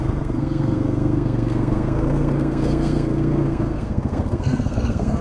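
Polaris Sportsman 570 ATV's single-cylinder engine running steadily under load, then dropping in revs about three and a half seconds in and turning choppy, with clatter from the machine bouncing over rough trail.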